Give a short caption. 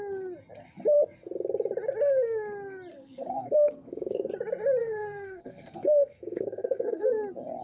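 Puter (Barbary dove) cooing over and over: each coo falls in pitch.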